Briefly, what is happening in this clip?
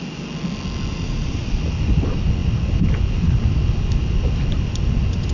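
Baitcasting fishing reel ratcheting while a hooked fish is fought on the rod, over a steady low rumble. Several bursts of high hiss come through as line is worked.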